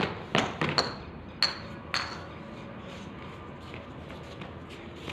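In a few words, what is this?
ball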